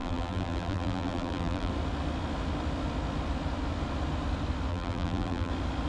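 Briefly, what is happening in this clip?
Steady mechanical drone with an even hiss, strongest in the low end and unchanging throughout.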